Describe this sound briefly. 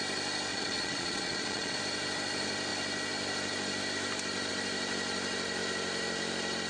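A few sharp clicks.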